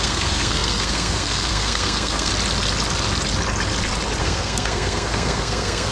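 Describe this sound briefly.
Oil sizzling steadily as whole red snapper shallow-fries in a skillet.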